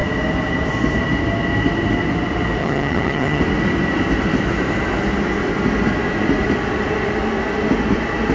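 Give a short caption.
M7 electric multiple-unit train accelerating.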